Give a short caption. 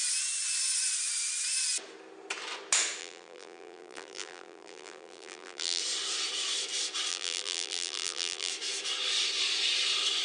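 Air-powered palm sander with 80-grit paper hissing as it runs against the wooden bowl to flatten raised grain.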